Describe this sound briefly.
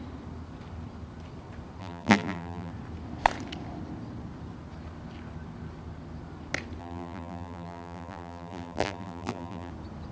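Softball fielding drill: a handful of sharp, unevenly spaced knocks of bat on ball and ball into leather glove, two of them much louder than the rest, over a steady background hiss.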